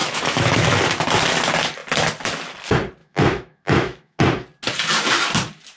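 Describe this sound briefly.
Hammer blows on the wooden side boards of a casting mould, knocking it loose from a cured epoxy slab.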